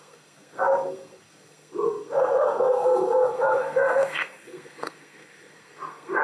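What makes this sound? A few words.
animal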